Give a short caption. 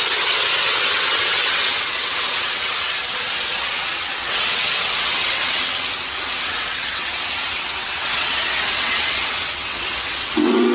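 Union Pacific Big Boy 4014 steam locomotive pulling away.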